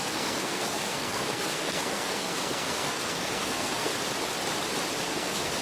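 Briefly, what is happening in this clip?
Mountain river rushing: a loud, steady, unbroken sound of flowing water.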